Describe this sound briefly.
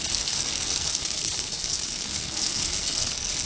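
Heavy rain on a moving car's windshield and roof, heard from inside the cabin as a steady hiss over the low rumble of the road and engine.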